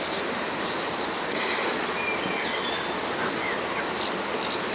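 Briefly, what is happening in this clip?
Several small birds chirping and singing over a steady outdoor hiss.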